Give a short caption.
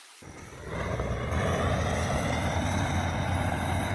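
Firewood being split into kindling.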